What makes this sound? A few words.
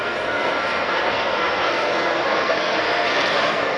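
jet airliner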